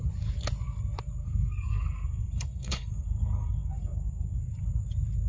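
Forest ambience: a low rumble on the microphone, a steady high-pitched whine, and a few sharp clicks and snaps, with a faint short falling animal call about four seconds in.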